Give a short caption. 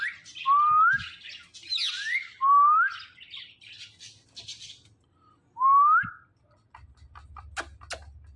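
Caged Indian ringneck parakeets calling: short rising whistled notes repeated over and over, often two or three close together, over harsh scratchy chatter.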